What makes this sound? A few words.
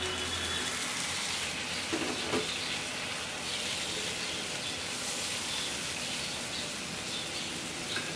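frying pan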